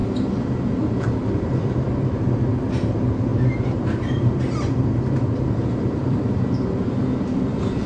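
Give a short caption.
Steady low hum and rumble of a convenience store's open refrigerated display cases and ventilation running, with a faint high steady tone and a few light clicks.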